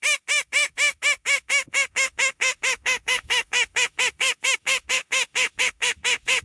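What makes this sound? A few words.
duck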